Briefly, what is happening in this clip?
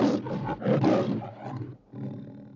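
Lion roaring in the Metro-Goldwyn-Mayer studio logo.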